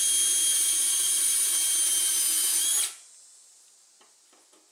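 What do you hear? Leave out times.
Cordless drill boring into the front fender of a Lexus GX 460 to cut a snorkel hole. It runs in four bursts.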